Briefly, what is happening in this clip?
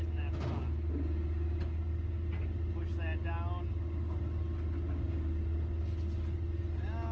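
Diesel engine of an older Kobelco excavator running steadily, heard from inside the cab.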